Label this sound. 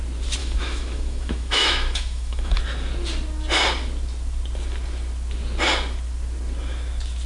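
breathing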